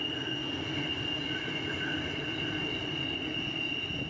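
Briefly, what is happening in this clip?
Coal hopper wagons of a freight train rolling past with a steady rumble, their wheels giving a continuous high-pitched squeal of several held tones.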